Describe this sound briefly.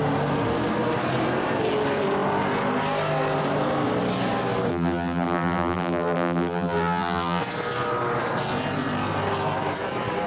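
Late model stock cars' V8 engines racing at full throttle around a short paved oval, several cars at once. The engine pitch swells and bends up and down as the pack passes, again and again.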